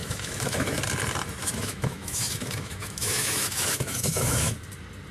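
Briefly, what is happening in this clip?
Cardboard shipping box being opened by hand: irregular scraping and rustling of cardboard with small clicks and knocks from handling, louder in a few stretches.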